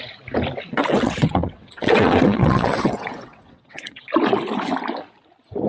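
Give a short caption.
Kayak being launched and paddled.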